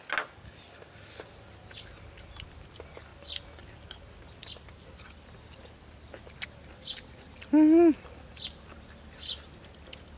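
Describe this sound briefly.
Close-up mouth sounds of a man eating boiled chicken by hand: chewing and many short sharp smacks and clicks scattered throughout.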